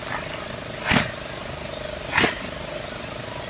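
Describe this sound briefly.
Bundles of harvested rice stalks beaten against a stone slab to thresh the paddy by hand, knocking the grain loose.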